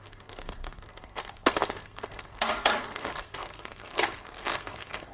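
Thin plastic packaging pouch crinkling as it is handled and pulled open by hand, in irregular crackles with a few sharper rustles.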